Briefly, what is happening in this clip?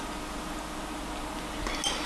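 A metal fork clinking and scraping against a bowl as someone eats, with three sharper clinks spread through, over a faint steady hum.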